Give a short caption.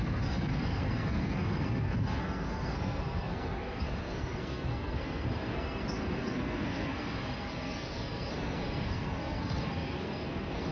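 Jet noise from an Embraer 190's twin CF34-10E turbofan engines at take-off power, heard from the ground as a low rumble while the airliner climbs away.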